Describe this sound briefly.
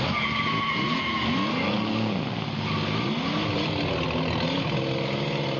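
Several demolition derby cars' engines revving up and down as they drive and ram one another, over a steady din.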